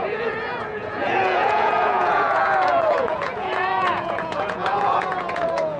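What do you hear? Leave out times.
Baseball crowd and players yelling and cheering, many voices at once, in two loud stretches.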